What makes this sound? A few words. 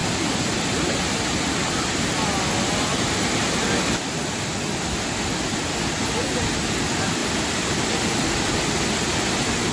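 waterfall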